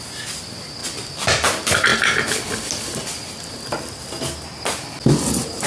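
Chopped prickly pear cactus pads tipped from an enamel bowl into a metal saucepan: a brief rustling patter of the pieces sliding in about one and a half seconds in, then a few light clinks and one sharp knock near the end as the bowl is set down.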